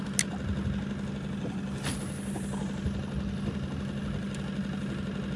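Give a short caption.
Boat outboard motor running steadily at low trolling speed, a constant even hum, with a few faint clicks over it.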